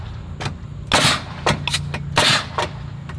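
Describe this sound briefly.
Pneumatic framing nailer driving nails into a wooden ledger board.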